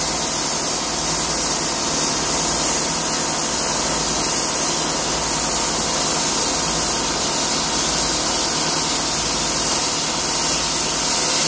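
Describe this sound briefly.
Eastwood Versa Cut 60 amp plasma cutter cutting through a rusty steel truck frame: a loud, steady hiss of the arc and air jet.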